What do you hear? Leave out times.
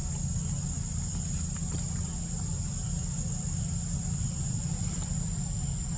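Insects droning in a steady high-pitched hum, over a constant low rumble.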